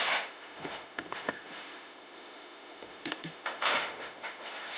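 Carbon arrow shafts set down on a wooden table, with a brief rustle at the start, then light clicks and taps and soft scuffs as the shafts and small parts are handled.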